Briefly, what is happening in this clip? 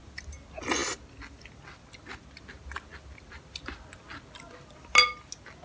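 Close-up crunchy chewing of raw cucumber, tomato, onion and cheese salad: many crisp crunches and wet mouth sounds.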